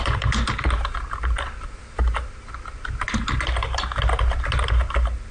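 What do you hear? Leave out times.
Typing on a computer keyboard: two quick runs of keystrokes with a short pause between them.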